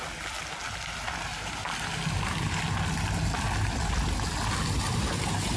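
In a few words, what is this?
fountain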